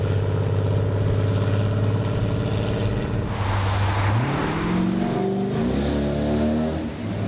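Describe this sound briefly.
Cars accelerating past one after another, engines revving up through the gears.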